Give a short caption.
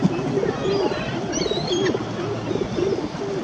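Pigeons cooing over and over.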